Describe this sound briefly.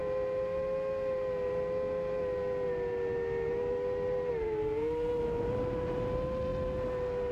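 Quadcopter's electric motors and propellers whining steadily, heard from a camera carried on the drone itself, with several motors sounding at slightly different pitches.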